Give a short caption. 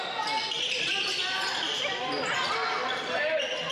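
Basketball game in an echoing gym: the ball bouncing on the hardwood court amid players' and spectators' voices.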